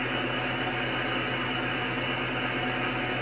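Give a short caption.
Steady hiss of empty 2-metre band noise from an Icom IC-9700 transceiver's receiver audio, with a low hum underneath. No meteor burst comes through: the band is quiet.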